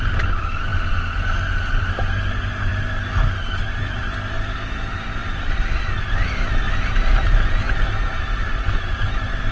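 Triumph Tiger motorcycle engine running at a steady, even pitch that wavers slightly midway, over a low rumble of wind on the microphone.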